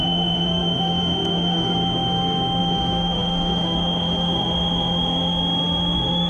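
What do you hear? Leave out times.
Simulated VVVF train inverter whine in 60-pulse synchronous mode, its pitch rising slowly and steadily as the simulated train accelerates. Under it run a steady low hum and a hiss.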